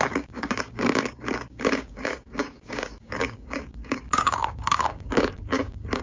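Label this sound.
chalk chewing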